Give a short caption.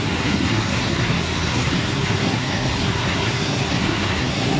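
Screw press dewatering paper pulp, running with a steady, even mechanical din among the mill's machinery.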